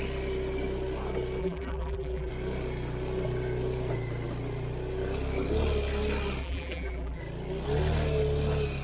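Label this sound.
motorcycle engine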